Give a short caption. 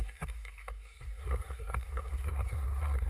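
Skateboard wheels rolling over a hardwood floor, heard as a steady low rumble through a camera mounted on the board.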